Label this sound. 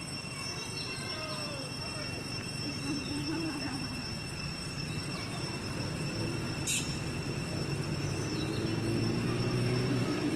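vehicle engine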